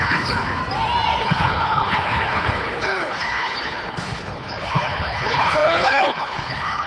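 Volleyball being played on a hardwood gym floor: a few sharp ball hits and bounces, with short sneaker squeaks, over players' shouts and chatter echoing in the hall.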